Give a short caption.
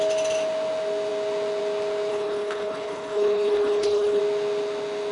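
Sustained drone of two steady pure tones, one low and one a little higher, held together and slowly swelling and fading: the accompanying soundscape of a dance performance.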